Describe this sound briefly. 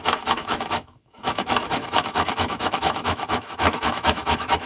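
A carrot being grated on a metal box grater against a wooden cutting board: two long runs of rapid rasping strokes with a brief pause between.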